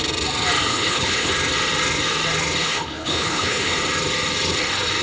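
A hand file rasping against a small brass piece spinning in a hobby lathe, a steady scratchy rub that breaks off briefly about two and a half seconds in and stops near the end, leaving the lathe's steady motor hum.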